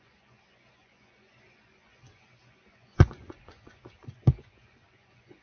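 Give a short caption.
A handful of scattered short knocks.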